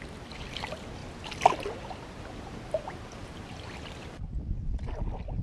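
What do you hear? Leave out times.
Canoe paddle strokes in calm water: the wooden blade dipping and pulling.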